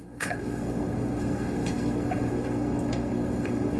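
Aluminium beer can being opened: a sharp click about half a second in, then a steady low hum with a few faint ticks.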